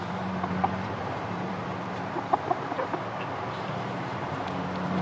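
Silkie and cochin bantam chickens giving a handful of short, soft clucks, scattered irregularly, over a low, steady hum.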